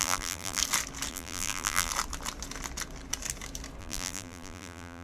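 Foil Pokémon booster pack wrapper crinkling as it is opened and the cards are pulled out. A dense crackle for the first couple of seconds, then fainter and sparser.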